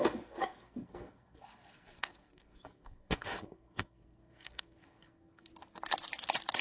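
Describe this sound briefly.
Wrapping and foil packs of a retail box of hockey cards being torn open and crinkled by hand, in irregular bursts of rustling with pauses and a few light clicks between.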